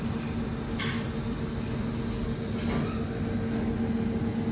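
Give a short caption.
Steady low hum of kitchen machinery, with a constant low tone, and a few faint light clicks and knocks scattered through it.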